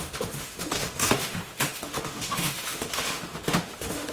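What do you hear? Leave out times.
Cardboard scraping, rustling and crunching as hands work at the flaps of a large taped cardboard shipping box to get at the box inside. It comes in irregular bursts.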